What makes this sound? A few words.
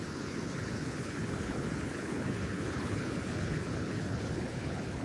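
ocean waves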